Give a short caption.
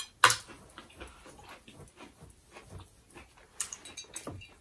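A metal fork clinking and scraping on a ceramic dinner plate.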